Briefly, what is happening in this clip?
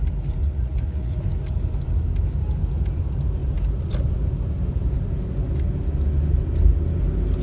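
Steady low rumble of a car driving in city traffic, heard from inside the cabin.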